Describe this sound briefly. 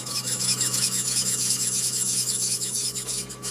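Rotary surface grinder's abrasive wheel grinding the face of a hydraulic swing motor's valve plate: a steady hissing rasp over the hum of the machine's motor.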